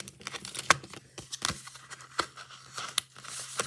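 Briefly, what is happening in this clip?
Plastic retractable gel pens and their clear plastic clamshell tray being handled.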